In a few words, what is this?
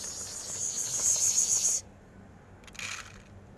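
insect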